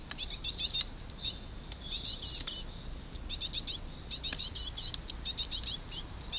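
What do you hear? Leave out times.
Songbird singing: bursts of rapid, high chirps and short trills, repeated throughout with a few denser trilled phrases.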